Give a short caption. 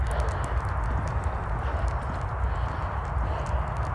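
Footsteps walking on a wet tarmac path, a quick train of light clicks over a steady hiss.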